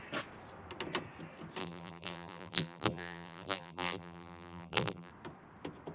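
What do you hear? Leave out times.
Irregular metallic clicks, taps and knocks of a hand tool working at the bonnet catch's drilled rivets on the car's front slam panel. The rivets are spinning in their holes instead of drilling out, and no drill is running.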